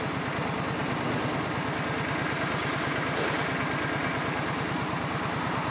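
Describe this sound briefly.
An engine running steadily.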